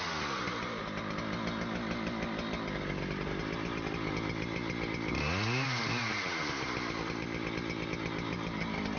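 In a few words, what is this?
chainsaw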